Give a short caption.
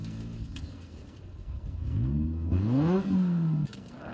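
Off-road race trucks and a desert race buggy running hard on dirt, their engines revving up and down with the throttle.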